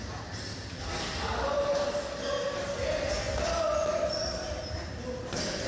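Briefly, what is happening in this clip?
Boxing gloves striking focus mitts, a run of sharp padded smacks in quick bursts, with voices talking in the echoing room behind them.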